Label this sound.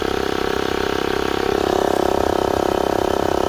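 tyre inflator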